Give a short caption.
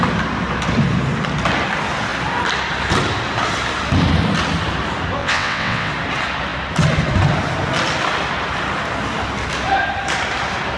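Ice hockey game play.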